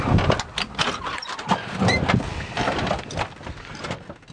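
Clicks, knocks and rattles of people climbing into a small plane's cabin and settling in, a dense run of small handling sounds that stops abruptly near the end.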